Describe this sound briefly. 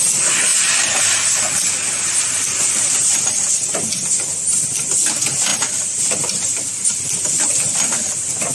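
Automatic capacitor production machinery running: a vibratory bowl feeder and a lead-welding and tape-wrapping machine, giving a steady high hiss under a quick, irregular clatter of small metal clicks.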